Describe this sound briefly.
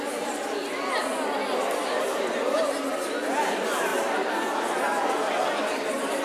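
A congregation of many people chatting and greeting one another at once in a large hall: a steady hubbub of overlapping voices, with no single voice standing out.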